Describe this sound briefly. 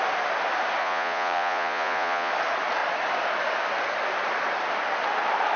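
Football stadium crowd noise from the stands, a steady din of many voices and clapping.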